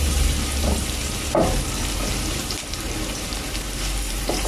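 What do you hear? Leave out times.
Sliced onion and chopped garlic sizzling in a wok.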